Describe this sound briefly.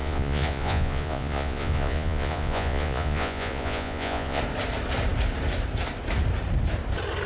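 Diesel locomotive hauling a train of freight wagons and brake vans past close by: steady engine rumble.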